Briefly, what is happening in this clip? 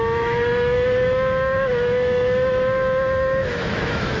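Yamaha YZF-R6 inline-four engine at racing speed, its pitch rising through the gears with brief steps at the shifts and falling away under braking and downshifts, over and over through the corners, with a loud rushing noise beneath it.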